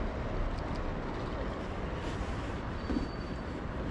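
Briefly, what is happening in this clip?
Heavy rain and street traffic with a bus running close by: a dense, steady wash of noise over a low rumble.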